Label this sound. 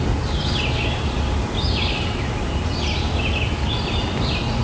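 animal call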